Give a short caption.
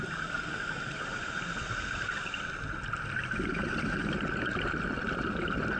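Scuba diver breathing through a regulator underwater.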